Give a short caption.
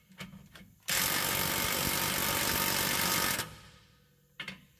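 Cordless electric impact wrench hammering nuts down onto a bracket's bolts, first in short pulses.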